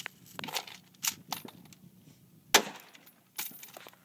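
Light metallic clicks and clinks of hands working an MG3 machine gun's open feed mechanism, then one sharp bang about three seconds in, the stuck cartridge cooking off in the hot barrel's chamber.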